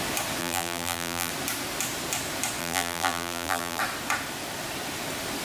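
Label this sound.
hammer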